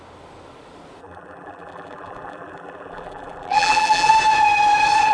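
Steam locomotive whistle blowing one long, steady note, starting a little past halfway through, over the steady noise of the approaching narrow-gauge steam train.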